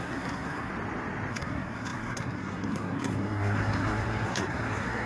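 Steady road traffic, one vehicle's hum swelling past around the middle. Over it come scattered sharp clicks and knocks of willow rods being handled and woven between wooden stakes, the loudest click right at the start.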